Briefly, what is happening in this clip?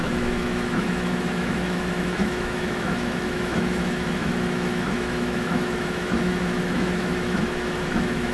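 Bad Robin open-source 3D printer printing.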